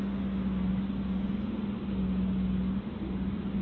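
Steady low hum over a constant hiss, heard through a doorbell camera's microphone.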